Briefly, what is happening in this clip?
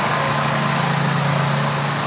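Outdoor ambience: a steady low hum that swells and eases slightly, under a constant high-pitched insect drone.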